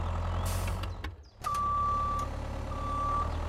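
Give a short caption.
Tractor engine running with a steady low drone.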